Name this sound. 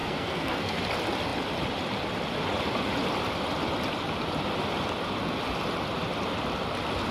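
road noise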